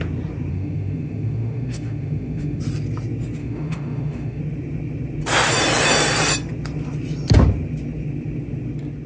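Aerosol cooking spray hissing into a frying pan for about a second, midway through, over a low steady hum. About a second after the spray stops comes a single sharp knock, the loudest sound.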